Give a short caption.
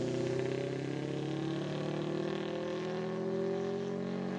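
Turbocharged Subaru WRX flat-four with an FP Blue turbo making a full-throttle pull on a hub dyno.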